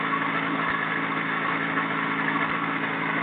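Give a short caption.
Microlight trike's engine idling steadily on the ground.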